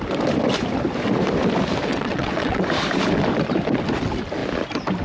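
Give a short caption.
Water swishing and lapping along the clinker plywood hull of a small lugsail dinghy under sail, with wind buffeting the microphone.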